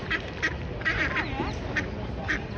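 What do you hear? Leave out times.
A mother duck and her ducklings calling back and forth.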